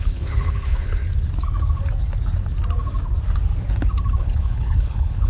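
Outdoor eating ambience: a steady low rumble of wind on the microphone, with soft wet sounds of hands mixing rice and curry on banana leaves. A few faint short chirps come through it.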